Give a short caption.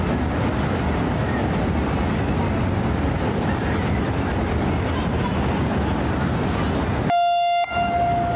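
A steady rushing noise.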